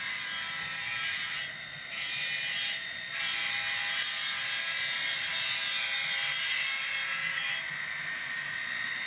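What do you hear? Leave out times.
Sound decoder of an Intermountain N scale SD40-2 model locomotive playing a diesel locomotive engine through its tiny speaker, a steady pitched drone, with the model freight train running on the track. It turns duller and quieter for a while.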